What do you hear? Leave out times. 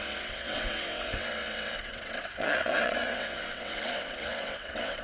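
Off-road dirt bike engine being ridden hard, its revs rising and falling over and over.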